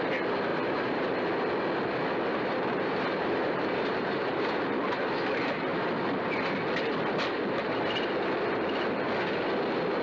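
Steady rushing cockpit noise of a McDonnell Douglas DC-10-30 as picked up by its cockpit voice recorder: engine and airflow noise, with a few faint clicks in the middle.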